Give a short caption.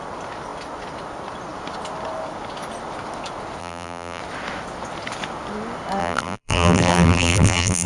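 Steady background noise with faint clicks and knocks.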